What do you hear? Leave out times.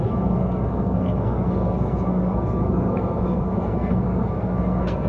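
City bus heard from inside while driving: a steady engine drone with road and body noise, and a faint constant high whine.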